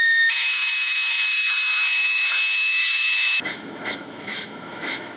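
High-pitched whine of a handheld rotary tool spinning a small abrasive wheel as it grinds surface oxides and a small V-groove along the crack in a bronze cymbal. The whine steps up in pitch about half a second in and cuts off sharply after about three and a half seconds. Faint rubbing strokes of a cleaning wipe on the cymbal follow.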